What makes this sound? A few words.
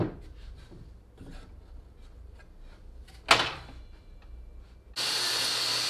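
miter saw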